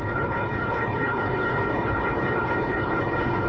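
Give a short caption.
Heritage diesel locomotives approaching unseen round a curve: a steady engine rumble with a constant high whine, growing slightly louder.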